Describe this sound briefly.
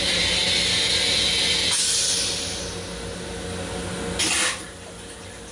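M7 railcar toilet flushing into its stainless steel bowl over the steady hum of the train car.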